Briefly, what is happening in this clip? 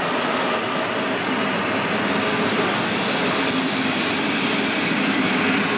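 PKP Intercity passenger coaches rolling slowly past along the platform: a steady rumble and hiss of wheels on the rails.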